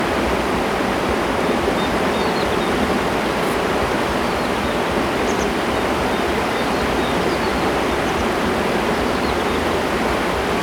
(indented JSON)
{
  "title": "太麻里鄉金崙溪, Taitung County - stream sound",
  "date": "2018-04-01 16:38:00",
  "description": "stream sound, On the river bank, Bird call\nZoom H2n MS+XY",
  "latitude": "22.53",
  "longitude": "120.94",
  "altitude": "40",
  "timezone": "Asia/Taipei"
}